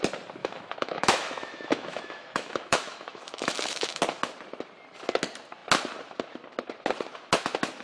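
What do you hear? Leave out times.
Many fireworks going off at once: a dense, unbroken run of bangs and crackles, many overlapping.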